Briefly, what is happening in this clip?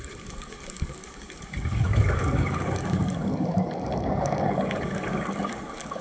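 Underwater audio of a scuba diver breathing through a regulator.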